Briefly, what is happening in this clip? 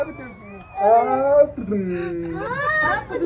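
Wordless vocal sounds from a person's voice, wailing and moaning with long swoops up and down in pitch instead of words.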